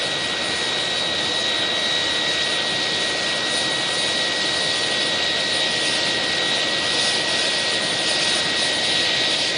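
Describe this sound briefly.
JetCat PHT3-3 model turboshaft turbine spooling up.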